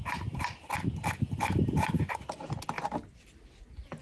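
Kitchen knife chopping an onion on a wooden cutting board: a steady run of sharp taps, about three a second, that stops about three seconds in.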